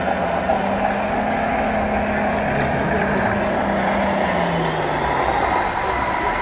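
Radio-controlled model trucks and construction machines running: a steady motor drone over a constant wash of noise, its pitch sagging briefly about four and a half seconds in.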